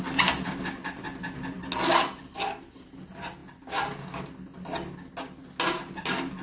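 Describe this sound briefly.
Hand file rasping back and forth across the freshly cut end of a pipe in repeated strokes, with a couple of brief pauses, truing up a crooked saw cut.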